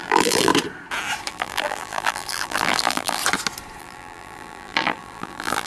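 Paper and cardboard packaging rustling and crinkling, with a few small clicks, as gloved hands handle a test-strip container and its box. The rustling is loudest in the first second and comes in short, irregular bursts.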